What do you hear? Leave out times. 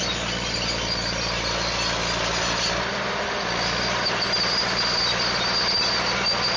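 Caterpillar 955H crawler loader's diesel engine working under load while the loader pushes over brush and a tree.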